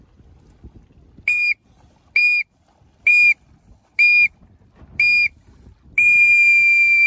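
A whistle sounding a start countdown: five short blasts about a second apart, then one long blast that marks the start.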